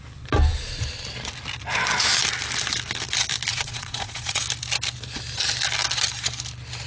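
A bowl set down on the table with a thump about half a second in, then plastic cling wrap crinkling and tearing as it is peeled off takeout side-dish containers.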